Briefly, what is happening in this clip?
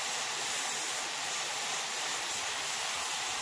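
Sandblast cabinet running.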